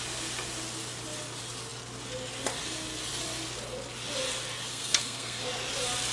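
Semolina baghrir batter sizzling on a hot flat griddle as it is poured and spread into a circle with the back of a ladle, with two sharp ticks of the ladle on the griddle, about two and four and a half seconds in.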